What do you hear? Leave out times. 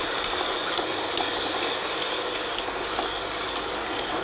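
Large-scale garden model train running along its track, heard from on board a coach: a steady rattling clatter of wheels and coach bodies, with many irregular sharp clicks.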